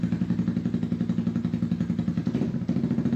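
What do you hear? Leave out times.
Yamaha Vixion 150 cc single-cylinder four-stroke engine running through a short Proliner aftermarket silencer, loud and harsh on the ears.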